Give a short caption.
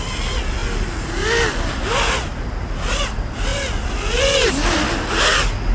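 Diatone GT-M515 5-inch racing quadcopter's brushless motors and Master Airscrew three-blade propellers whining.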